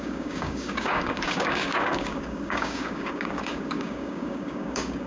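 Soft rustling and crinkling as a heat transfer vinyl sheet on its plastic carrier is laid onto a T-shirt and smoothed into place by hand, mostly in the first half, with one light click near the end.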